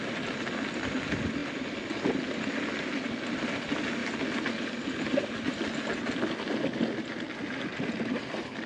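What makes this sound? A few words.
footsteps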